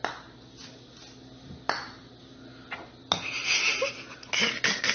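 Golf putter striking golf balls on an indoor putting mat: a few sharp clicks a second or more apart, then a quicker run of clicks near the end.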